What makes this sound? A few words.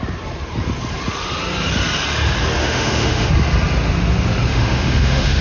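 vehicle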